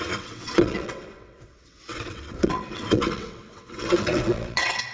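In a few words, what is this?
hand tools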